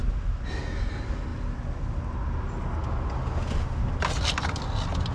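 A few light clicks and taps of hands handling parts in a pickup's engine bay, a small cluster about four seconds in and another near the end, over a steady low rumble.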